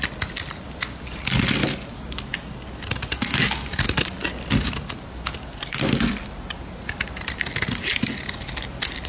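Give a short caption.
A snap-off utility knife blade scraping and cutting into a hard bar of soap, in irregular strokes as shavings come away.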